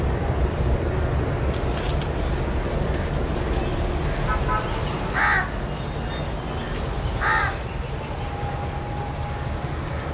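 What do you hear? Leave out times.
House crow cawing.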